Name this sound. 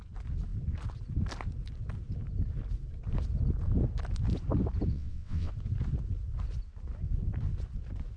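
footsteps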